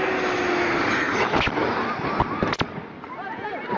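Several people's voices, one held like a shout, over a loud rushing noise. About halfway through come three sharp cracks close together, and then the sound briefly drops.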